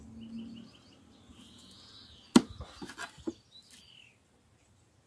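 A metal tool prying at the top of an old wooden birdhouse: one sharp knock about two seconds in, then a few lighter taps. Small birds chirp in the background.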